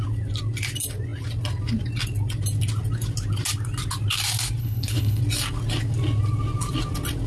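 Crisp, hollow golgappa (fuchka) puri shells being cracked open with fingers and crunched, giving a run of short sharp crackles and clicks over a steady low hum.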